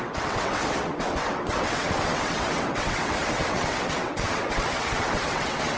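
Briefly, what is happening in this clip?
A long string of Chinese firecrackers going off in a rapid, unbroken rattle of loud bangs.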